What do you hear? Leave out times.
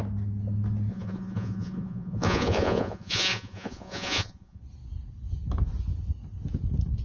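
Plastic retaining clips of a Jeep Grand Cherokee WK2's lower front fascia snapping loose as the fascia is pulled off by hand.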